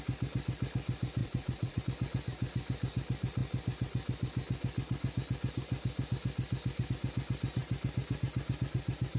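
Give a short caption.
Kawasaki Meguro 250 SG's single-cylinder four-stroke engine idling, its exhaust beating out an even, steady pulse from the chrome muffler. The engine runs on newly added STP oil, which the rider feels has made it a little quieter.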